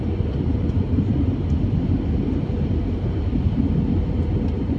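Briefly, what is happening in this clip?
Steady low roar inside an Airbus A320's passenger cabin in flight: engine and airflow noise heard at a window seat over the wing, with a faint steady hum.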